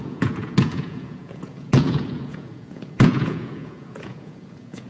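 Basketball bouncing hard on a hardwood gym floor, with each bounce echoing through the large gym: a couple of quicker dribbles near the start, the loudest bounces about two and three seconds in, then a few fainter ones.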